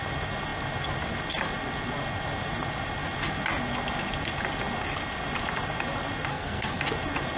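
Hands handling small plastic chainsaw fuel-system parts and rubber fuel line: a handful of scattered light clicks and taps, the sharpest about three and a half and six and a half seconds in, over a low steady hiss.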